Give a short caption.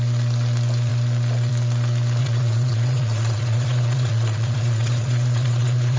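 Fried rice with cracked eggs sizzling in a hot pan over a steady low hum, stirred with a spatula.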